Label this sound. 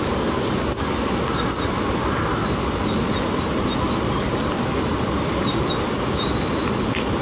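songbird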